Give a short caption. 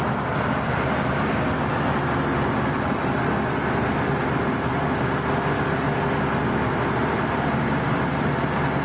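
Komatsu crawler bulldozer's diesel engine running steadily under way, heard close from the operator's seat.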